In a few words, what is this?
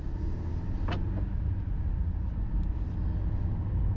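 car engine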